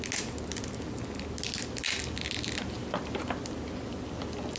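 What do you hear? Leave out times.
Cooked crab legs being bent and snapped apart by hand: a few sharp, separate cracks of shell.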